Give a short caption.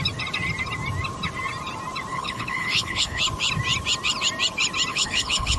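African wild dogs twittering.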